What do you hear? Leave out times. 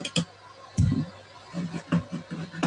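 About half a dozen irregular sharp clicks and soft knocks from computer keys or a mouse being pressed, along with light desk-handling bumps.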